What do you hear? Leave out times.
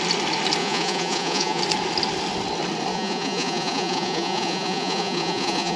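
Propane camp stove burner running with a steady hiss under a frying pan.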